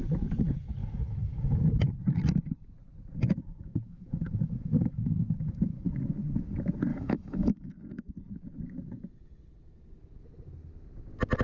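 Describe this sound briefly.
Underwater noise picked up by a camera in its waterproof housing: a steady low rushing rumble of moving water, with scattered sharp clicks and knocks.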